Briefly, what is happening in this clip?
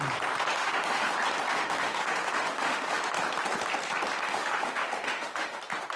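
Studio audience applauding.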